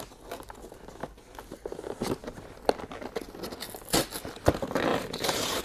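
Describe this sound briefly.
A cardboard and plastic action-figure box being worked open by hand, giving scattered clicks and crinkles.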